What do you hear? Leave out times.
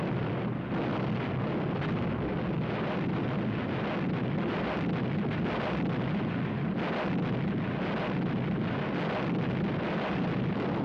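Artillery barrage and explosions, a continuous din of many overlapping blasts, on an old 1951 film soundtrack.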